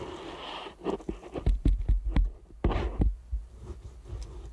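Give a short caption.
Kitchen knife cutting through a bone-in piece of salt pork on a plastic cutting board: irregular knocks and dull thuds of the blade and hands against the board, with a few short scraping strokes.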